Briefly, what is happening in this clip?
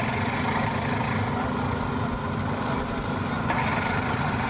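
Boat engines idling as boats move slowly around a ramp dock.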